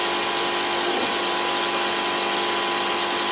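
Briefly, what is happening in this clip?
Duplo print-finishing machine (sheet feeder and cutter/creaser) running: a steady mechanical whirr with several constant tones from its motors.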